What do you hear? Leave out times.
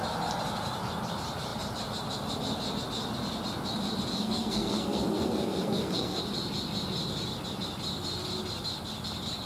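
Steady high-pitched insect trill.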